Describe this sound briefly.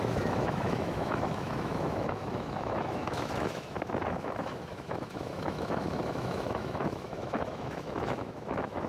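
Motorbike traffic heard from a moving motorbike on a busy city street: steady engine and road noise.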